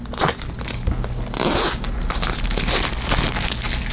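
Clear plastic wrap being torn and pulled off a small cardboard retail box, crinkling, with the loudest rip about one and a half seconds in.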